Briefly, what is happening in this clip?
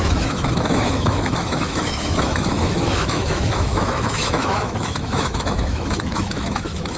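Double-shaft scrap shredder's toothed cutter shafts biting into and tearing thick rusty steel plate: a loud, steady machine drone with constant crunching and cracking of metal.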